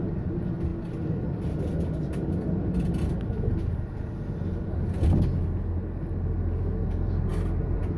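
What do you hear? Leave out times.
Bus engine and road noise heard from inside the cabin while climbing a hill road.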